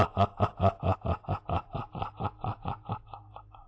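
A man's long, drawn-out laugh, 'ha-ha-ha' at about five beats a second, growing fainter and dying away near the end.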